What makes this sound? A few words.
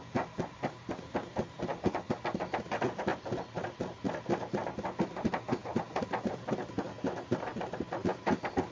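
plastic tapping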